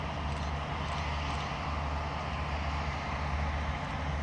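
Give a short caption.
Low, steady rumble of the diesel locomotives on an approaching train.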